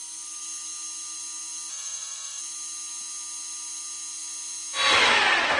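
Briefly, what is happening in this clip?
Metal lathe running with a steady high whine while a brass hammer head spins in its chuck.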